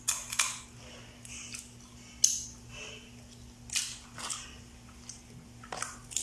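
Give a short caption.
Cooked blue swimming crabs being cracked and pulled apart by hand and eaten: irregular sharp cracks and crunches of shell, with chewing of the crab meat, scattered throughout.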